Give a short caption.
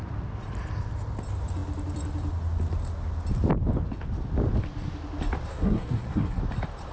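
Phone ringback tone coming faintly from a phone's speaker.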